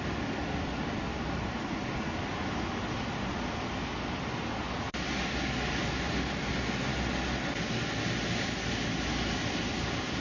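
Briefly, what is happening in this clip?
Steady hum of road traffic on a busy city road, rising and falling as vehicles pass.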